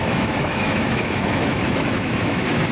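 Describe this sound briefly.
Passenger train of Intercity coaches hauled by an NS 1700 class electric locomotive rolling past: a steady rumble of wheels on rail, with a few clicks.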